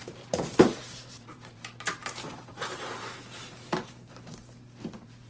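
Scattered rustling, scratching and light knocks of hands handling something close to the microphone, with one sharper knock just under a second in, over a steady low hum.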